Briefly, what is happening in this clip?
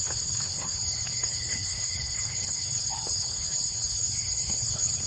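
Insects droning steadily, a continuous high buzz at two pitches.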